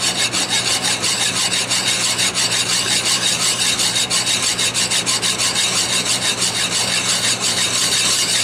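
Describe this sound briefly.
Hand file rasping back and forth over the steel neck of a 22 oz Bostitch claw hammer in quick, even strokes, filing out dents and nicks.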